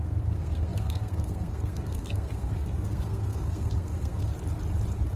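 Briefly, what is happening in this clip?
Water showering onto tomato plants and potting soil in a planter, a steady pouring patter with scattered drips, over a low rumble.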